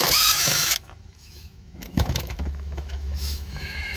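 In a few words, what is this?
impact driver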